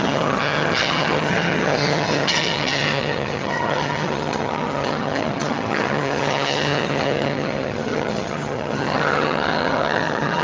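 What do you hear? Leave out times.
Tennis balls being hit with rackets and bouncing on an indoor court: irregular sharp pings and thuds echoing in a large hall, over a constant murmur of voices.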